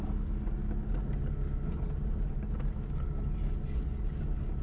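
Zastava Yugo's engine running steadily, heard from inside the cabin while driving on a dirt track, with scattered light knocks and rattles.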